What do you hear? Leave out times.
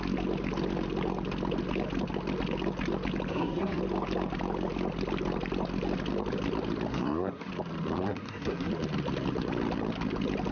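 Mariner 8 hp twin-cylinder outboard, built by Yamaha, running steadily out of the water after its first start from storage.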